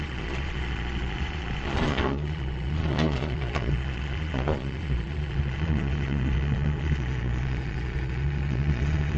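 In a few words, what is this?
skid steer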